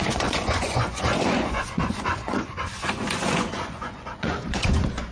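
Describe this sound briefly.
Dog panting heavily close to the microphone, with scuffling and a few knocks or thumps.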